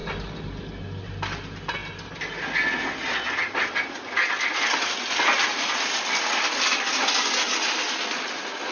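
Motorised rail trolley running along the track, its wheels clicking and rattling over the rails. A low rumble fades out about three seconds in, leaving a loud hissing, rattling rail noise.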